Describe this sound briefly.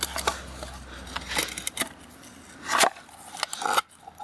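Lionsteel SR-1's D2 steel knife blade cutting into a wooden block by hand.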